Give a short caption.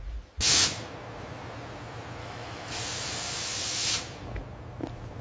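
Pressurised air hissing in two releases.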